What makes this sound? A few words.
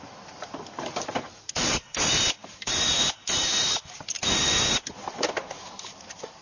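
power tool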